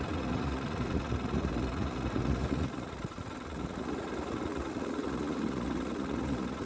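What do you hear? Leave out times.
A steady mechanical hum.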